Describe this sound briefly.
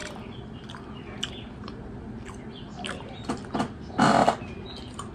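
A person biting and chewing crispy fried catfish close to the microphone.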